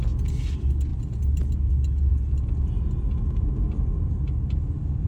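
Steady low engine and road rumble of a car driving slowly, heard from inside the cabin, with a few faint clicks.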